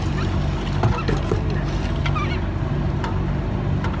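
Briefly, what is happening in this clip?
A dog bone socket wrench clinking on an oil pan drain plug as it is loosened.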